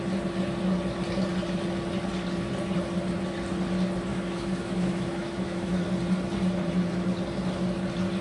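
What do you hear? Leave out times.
Aquarium aeration running: a steady electric hum with air bubbles streaming from an air stone into the tank water.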